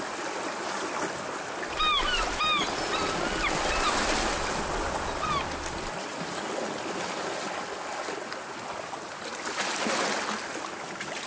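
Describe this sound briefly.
Steady, soft hiss of harbour water lapping, with wind.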